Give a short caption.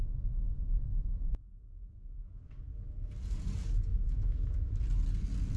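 Steady low rumble on board a ferry under way at sea, cut into several short stretches that start and stop abruptly.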